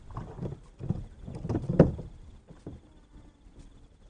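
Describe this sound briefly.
Handling noises in a plastic fishing kayak.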